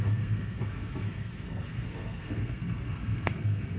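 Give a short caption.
Passenger train running, with the steady low rumble of the carriage on the rails heard from inside at an open window.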